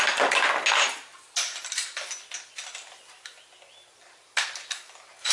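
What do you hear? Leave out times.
Bit change on a DeWalt cordless drill: the keyless chuck ratcheting and clicking as it is loosened and tightened, with clacks of the bits and hole saw being handled.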